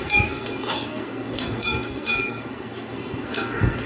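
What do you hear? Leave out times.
Metal spoon stirring tea in a glass tumbler, clinking against the glass in three bunches of quick ringing clinks.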